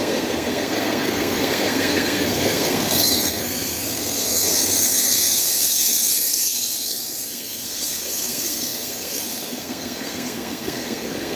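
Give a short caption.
Freight train cars rolling past on steel rails: a steady rumble and clatter of wheels over the track, swelling and easing a little as the cars go by.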